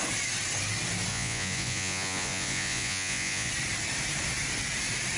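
High-pressure car wash wand spraying water onto a pickup truck, a steady hiss with a low hum underneath.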